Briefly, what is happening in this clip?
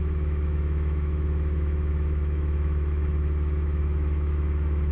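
Single-engine light aircraft's engine and propeller running steadily in flight, a loud, even drone heard inside the cabin.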